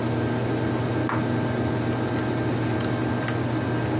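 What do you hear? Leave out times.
Small metal screwdriver prying at the plastic front ring of a GoPro HERO4 Session camera: a few faint ticks and scrapes.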